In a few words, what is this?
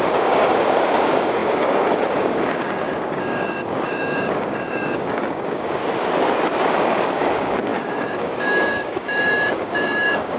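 variometer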